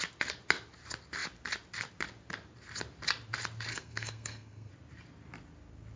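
A tarot deck being shuffled by hand, the cards slapping together in quick, even clicks about four a second; the shuffling stops about four and a half seconds in, leaving a few faint ticks.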